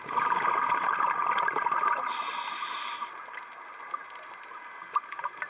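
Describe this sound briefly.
Scuba diver breathing underwater through a regulator.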